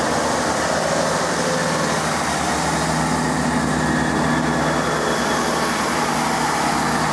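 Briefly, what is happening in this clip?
Class 165 Turbo diesel multiple unit running past and pulling away, its diesel engine drone fading as it goes. After an abrupt change, a Class 43 High Speed Train runs through at speed, engine and wheel-on-rail noise building and staying loud.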